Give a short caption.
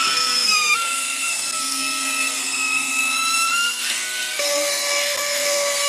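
A handheld trim router's motor whines, its pitch rising and sagging as it cuts along the edge of a wooden board.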